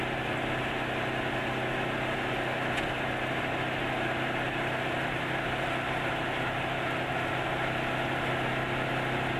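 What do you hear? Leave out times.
A car engine running at a steady cruising speed with tyre and road noise, heard from inside the cabin as a constant, unchanging drone.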